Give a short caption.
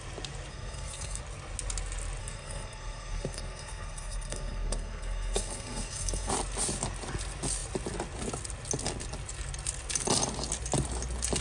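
Metal costume jewellery jingling and clinking as necklaces and chains are handled and pulled apart.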